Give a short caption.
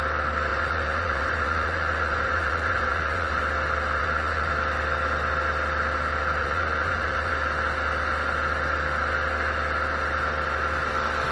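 Paramotor engine and propeller running at a steady cruise power, one unchanging drone with no change in pitch.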